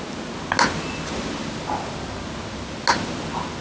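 Three short computer mouse clicks over near-silent room tone, one about a second in and two close together near the end.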